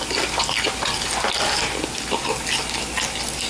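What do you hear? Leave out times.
A person chewing a mouthful of Korean fried chicken close to the microphone.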